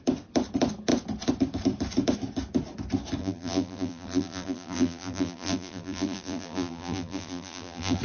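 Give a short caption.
Close, irregular rustling and crinkling of clear plastic wrapping, with rubbing and scratching, starting suddenly and going on in uneven bursts.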